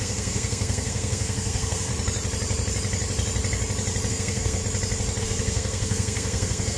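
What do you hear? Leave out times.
An engine running steadily, a constant low hum made of several steady tones.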